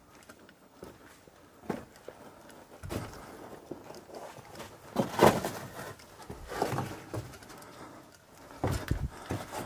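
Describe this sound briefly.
Irregular footsteps and scuffs on a mine tunnel floor, with a few sharper knocks.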